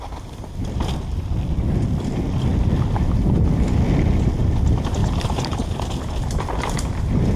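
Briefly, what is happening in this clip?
Wind buffeting a helmet-mounted camera's microphone at speed, over the rumble and rattle of a downhill mountain bike's tyres and frame on a dirt trail.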